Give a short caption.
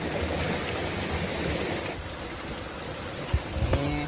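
Shallow river water rushing steadily over stones.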